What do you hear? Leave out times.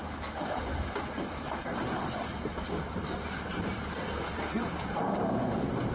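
Steady low hum of a vessel's machinery.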